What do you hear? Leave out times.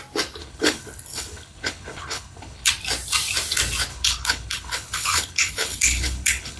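Close-miked chewing of raw cucumber: crisp crunching bites and wet mouth clicks.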